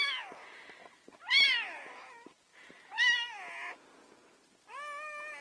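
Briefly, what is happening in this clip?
Newborn Anatolian Shepherd–Kuvasz cross puppy, minutes old, crying with thin, high-pitched squeals.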